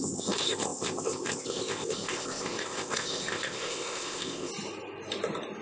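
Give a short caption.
Metal teaspoon clinking against a glass cup while stirring hot milk into beaten coffee.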